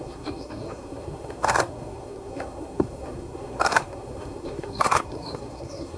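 Three cell phone camera shutter clicks: about two seconds in, about four seconds in, and a second after that. Faint bird chirps sound between them over quiet open-air background.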